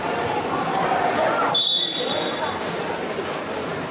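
A single high-pitched signal tone, just under a second long, sounds about two seconds in, marking the end of the first wrestling period, over steady crowd chatter in a large gym hall.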